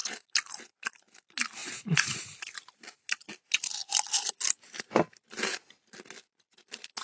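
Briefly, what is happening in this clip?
Dry cornflakes crunching, scooped by hand from a glass bowl and chewed, in runs of quick crackles with short pauses between.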